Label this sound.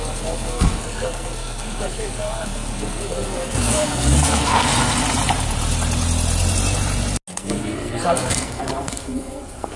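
car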